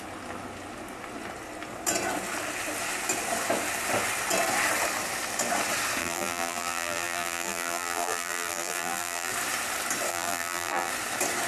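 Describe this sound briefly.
Potatoes, onions and freshly added tomatoes sizzling in oil in a kadai while a flat steel spatula stirs and scrapes them against the pan.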